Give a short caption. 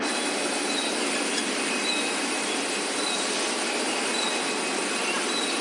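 Cable production machinery running steadily, including a caterpillar haul-off whose chain of metal gripper blocks runs continuously.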